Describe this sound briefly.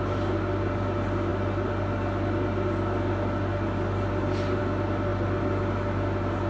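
Workshop dust extractor running with a steady hum, with a few faint clicks and taps over it.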